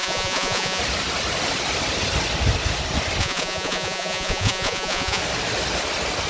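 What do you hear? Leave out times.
Heavy rain pouring down in a steady hiss, with short low rumbles of wind gusting against the microphone now and then.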